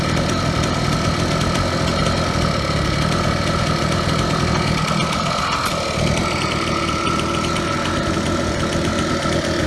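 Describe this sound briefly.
Xcooter Thunder scooter's small gas engine idling steadily, its Walbro carburetor's pilot screw freshly adjusted so that it now idles smoothly.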